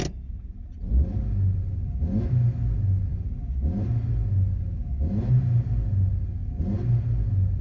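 1992 Alfa Romeo 33 1.3's flat-four boxer engine, heard from inside the cabin, being revved in repeated throttle blips about every second and a half and dropping back between them. It is running on freshly fitted spark plugs. A sharp click comes just before the revving starts.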